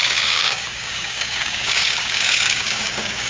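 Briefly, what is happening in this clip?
Battery-powered TOMY Trackmaster toy train running along its plastic track, a steady rattling whirr.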